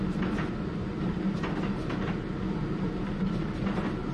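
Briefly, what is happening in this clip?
Epson ColorWorks C6500 label printer running and feeding out a strip of printed labels, with a Kercan KR-500U automatic rewinder turning to take them up: a steady mechanical hum with scattered clicks.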